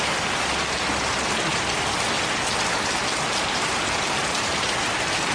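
Steady rain falling: an even hiss made of many small drop patters.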